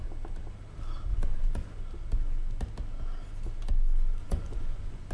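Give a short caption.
Stylus tapping and scratching on a tablet screen during handwriting: irregular small clicks, over a steady low electrical hum.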